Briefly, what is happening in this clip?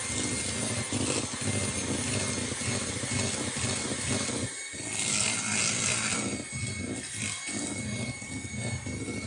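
Electric hand mixer running at a steady whine while its beaters churn eggs into creamed butter and sugar, clattering irregularly in the bowl.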